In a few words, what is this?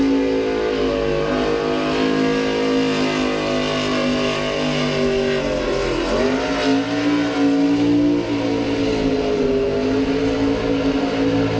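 car engine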